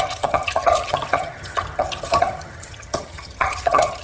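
Wooden spoon stirring pasta through a creamy egg-and-cheese carbonara sauce in a stainless steel pot: wet squelching with irregular short clicks and knocks, a few a second.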